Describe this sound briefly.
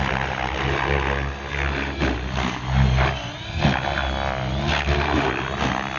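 Radio-controlled helicopter flying aerobatics: a continuous hum from the rotor head and motor, its pitch wavering up and down as the blades load and unload through the manoeuvres.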